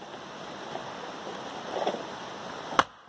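A single sharp crack of an axe striking and splitting a firewood round, about two and a half seconds in, over a steady background hiss that falls quieter just after the strike.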